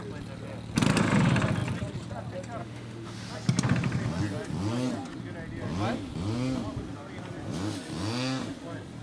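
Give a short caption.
Indistinct voices talking.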